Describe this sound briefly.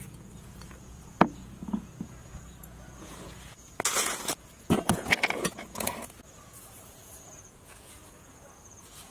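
A thin, high insect drone comes and goes in the background while a spoon and plastic containers clink and scrape as seasoning is added to a salad bowl.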